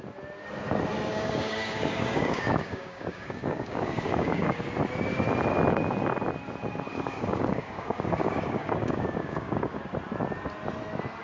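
City street traffic: vehicles running, with a thin whine that drifts slowly up and down in pitch. It grows louder about half a second in.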